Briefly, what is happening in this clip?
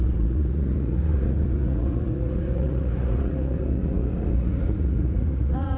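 Yamaha MT-10's crossplane inline-four engine with a Termignoni exhaust accelerating.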